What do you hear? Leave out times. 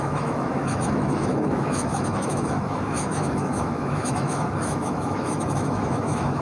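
Charcoal pencil scratching across drawing paper in short, repeated strokes, shading the dark upper part of a drawn eye.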